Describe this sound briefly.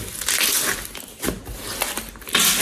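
Pink slime being squeezed, stretched and poked by hand, making irregular wet squelches, clicks and small pops.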